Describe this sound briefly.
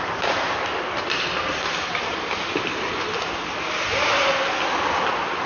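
Ice hockey play: skate blades scraping across the ice.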